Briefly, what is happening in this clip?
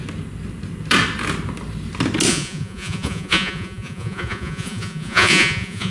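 Plastic cable raceway covers being pressed onto their bases by hand: about ten sharp plastic clicks and snaps, irregularly spaced.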